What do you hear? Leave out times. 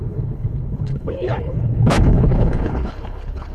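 Steady engine and road rumble heard from inside a moving car.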